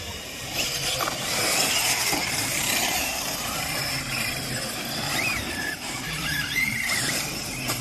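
Radio-controlled trucks racing on a track: motors whining up and down as they speed up and slow down, with continuous tyre and running noise. A few short rising-and-falling whines stand out around the middle.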